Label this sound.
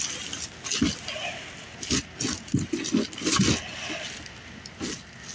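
bubble wrap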